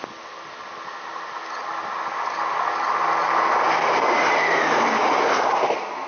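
CrossCountry Class 170 Turbostar diesel multiple unit passing at speed. It grows louder as it approaches and is loudest as it goes by. The noise drops away suddenly about six seconds in as the rear of the train clears.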